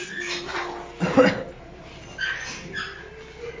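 Short high-pitched animal whines, with a louder call that falls in pitch about one and a half seconds in.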